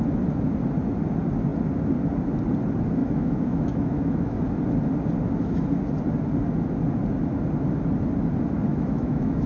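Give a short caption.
Steady cabin noise of a Boeing 737 airliner in cruise: engine and airflow noise heard inside the cabin as an even, low rush.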